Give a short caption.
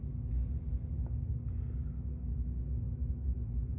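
Steady low rumble of room background noise with a faint constant hum, and no distinct event.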